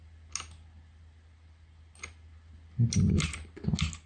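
Computer keyboard keys clicking: single presses about half a second and two seconds in, then a quick run of louder presses around three to four seconds in.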